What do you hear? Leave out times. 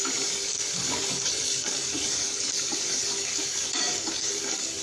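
Sliced onions sizzling in hot oil in a non-stick pan, being sautéed towards brown, while a wooden spatula stirs them with frequent light scrapes and taps on the pan.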